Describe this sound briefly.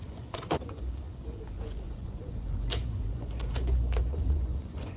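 DYU A5 folding e-bike being unfolded.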